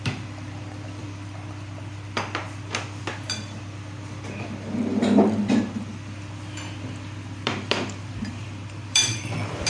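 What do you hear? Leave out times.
Metal spoons clinking and scraping against ceramic plates and a serving bowl, a scattered series of light clinks over a steady low hum.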